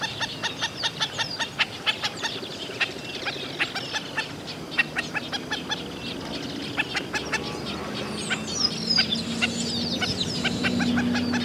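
Black-necked stilts giving short, sharp alarm calls over and over, several a second: agitated birds with a chick nearby. Higher, falling calls join about two-thirds of the way in.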